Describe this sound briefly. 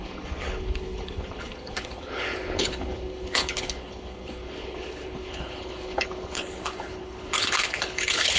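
Scattered light knocks and clicks.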